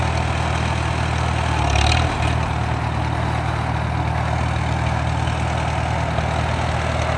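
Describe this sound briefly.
1941 Farmall H tractor's four-cylinder gasoline engine idling steadily.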